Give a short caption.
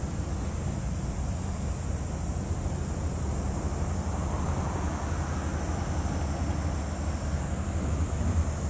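Outdoor waterside ambience: a steady, low engine drone from afar under wind and water wash, with a steady high hiss.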